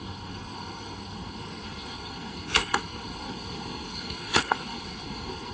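Antler billet striking a copper-tipped Ishi stick set on a chert piece, indirect-percussion flintknapping to drive flakes off. Two sharp knocks about two seconds apart, each followed by a quick, lighter second click.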